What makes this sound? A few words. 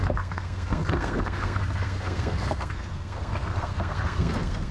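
SUV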